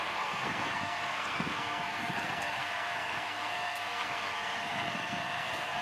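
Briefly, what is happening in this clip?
Kubota L4708 47-horsepower tractor engine running steadily while pulling a disc plough through the field. Its drone slowly fades as the tractor moves away.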